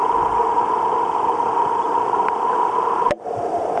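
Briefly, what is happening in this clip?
Flowing river water heard from underwater through a submerged camera.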